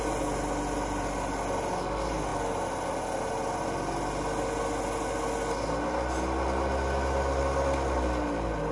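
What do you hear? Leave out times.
Diamond Laser Speedster XL wet band saw, its water-fed diamond blade grinding through thick glass as an ashtray is fed through to cut out a disc. A steady rasping grind with a whine that wavers up and down in pitch as the glass is pushed and turned.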